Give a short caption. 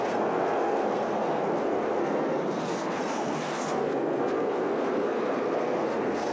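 Chariot race: a continuous loud rumble of galloping horse teams and chariot wheels on the track, with crowd cheering mixed in.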